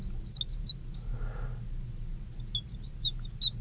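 Fluorescent marker squeaking on a glass lightboard as words are written: short high chirps through the first second, a pause, then a quick run of squeaks from about two and a half seconds in.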